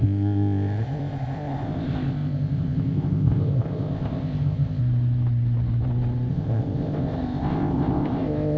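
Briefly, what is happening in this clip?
Kawasaki Z1000 inline-four engine and exhaust running under way, its pitch sweeping up and easing back several times as the throttle is opened and closed through the bends, over wind noise.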